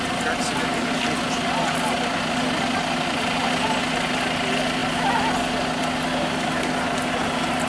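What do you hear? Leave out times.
A steady engine hum, like a vehicle idling, under indistinct talk of people nearby.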